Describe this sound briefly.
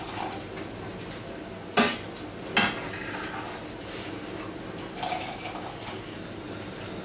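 A metal ladle clinking and scraping against a stainless steel saucepan of tea.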